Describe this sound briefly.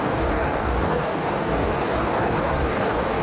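Shallow stream water running and splashing over rocks in a steady, dense rush.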